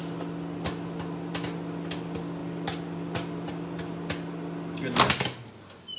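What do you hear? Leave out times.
Samsung microwave oven running with a steady hum while a bag of popcorn pops inside.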